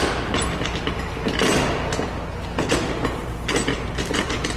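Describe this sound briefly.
Metal awning bracket being handled on a mounting rail, with irregular scraping, sliding and clunking over a steady low hum.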